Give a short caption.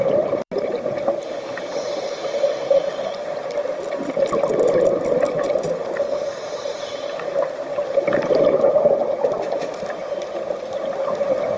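Scuba diver breathing through a regulator underwater.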